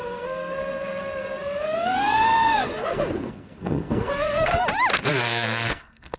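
FPV racing quadcopter's brushless motors and propellers whining steadily, rising in pitch about two seconds in as the throttle goes up, then swinging sharply up and down. Near the end a harsh buzz as the quad goes into the grass, then the motors cut off suddenly, with a few faint clicks.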